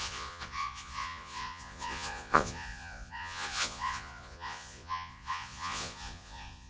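Chickens clucking, in short repeated calls, over the crinkle and rustle of dry, charred banana leaves being peeled from a clay-baked chicken, with one sharp click about two seconds in.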